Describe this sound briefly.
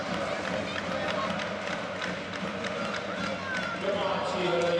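Ice hockey rink sound: a murmur of crowd voices with frequent sharp clacks of sticks, skates and puck against the boards during a scramble for the puck.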